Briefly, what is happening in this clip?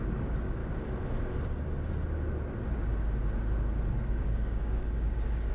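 Steady road and engine noise of a car cruising, heard from inside the cabin, with a deep low rumble underneath.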